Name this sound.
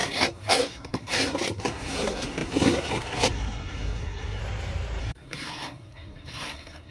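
spatula scraping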